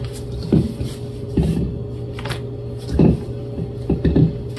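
Scattered short knocks and clunks of things being handled and set down in a kitchen, about five of them, over a steady low hum.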